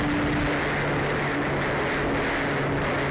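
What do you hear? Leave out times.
Onboard sound of a small electric RC biplane's motor and propeller in flight, with heavy wind rush over the camera; the motor hum drifts slowly lower in pitch.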